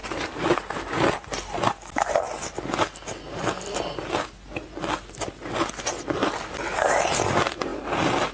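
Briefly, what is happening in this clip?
Mouthfuls of shaved ice being bitten and crunched, a dense, uneven run of crunches and crackles.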